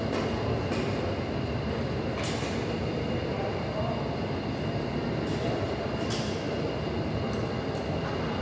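Steady background din of a busy gym, with a few sharp clinks and clicks from the equipment scattered through it.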